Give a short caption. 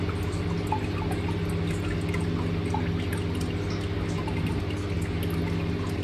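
Steady low electrical hum with faint, scattered small ticks.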